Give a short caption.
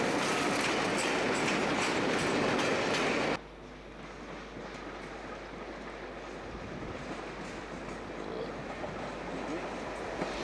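A Class 47 diesel locomotive and its train passing.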